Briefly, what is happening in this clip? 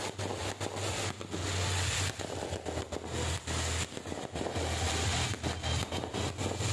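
Aerial fireworks going off close overhead: rapid, dense crackling and popping of bursting shells and stars, with a steady low hum underneath.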